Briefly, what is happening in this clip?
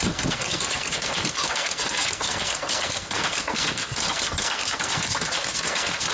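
Vintage R.A. Lister stationary engine running steadily, with a rapid, even ticking clatter.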